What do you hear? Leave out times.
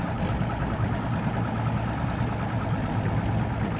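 Motorboat engine running steadily with a low hum, with a couple of brief knocks.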